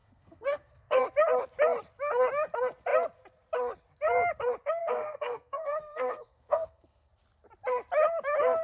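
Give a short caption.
Rabbit hounds giving tongue on a rabbit's trail.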